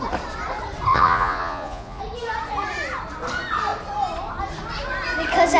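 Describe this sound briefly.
Many children's voices at once, chattering and calling out as a group of children play, with no single voice clear.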